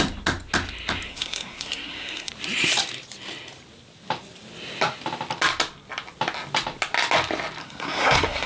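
Crinkling and rustling of fast-food packaging handled up close, with many sharp irregular clicks and taps and a short lull about four seconds in.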